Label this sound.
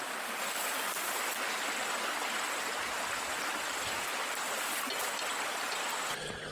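creek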